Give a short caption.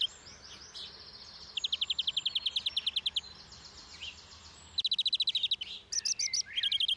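Small songbirds singing and calling: rapid trills, notes that rise and fall, and short chirps, in loud phrases with short pauses between.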